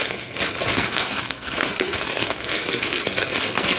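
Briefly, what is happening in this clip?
Clear plastic polybag crinkling and rustling as it is handled and opened to pull out a garment, with a few sharp clicks.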